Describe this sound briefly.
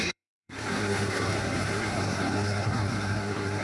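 Massey Ferguson 7250 DI tractor's diesel engine running steadily, powering a chickpea thresher.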